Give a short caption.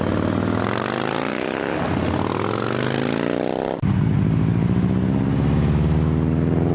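Modified cars accelerating hard one after another, engines revving up and dropping at each gear change.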